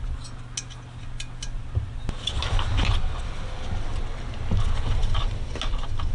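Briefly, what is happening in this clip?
Hands working the parts of a diesel air heater being taken apart: many small irregular clicks and rattles of metal and plastic pieces and wiring.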